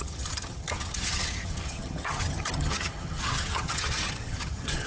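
Paper pages of a small book being turned and handled, scattered soft clicks and rustles, one sharper click a little past two seconds in, over a low steady hum.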